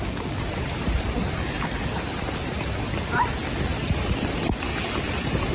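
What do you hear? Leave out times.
Steady rushing hiss of a flooded, fast-flowing creek.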